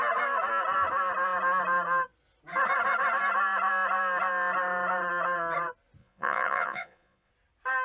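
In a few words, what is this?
goose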